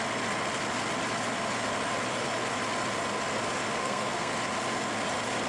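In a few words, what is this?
lathe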